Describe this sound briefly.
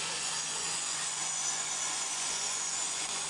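Flexible-shaft drill running with a steady high whine as it bores small holes in wood.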